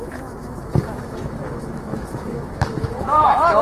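Football match play: a single thump about a second in and a sharp knock just before three seconds, likely the ball being struck. Then several players start shouting at once, much louder.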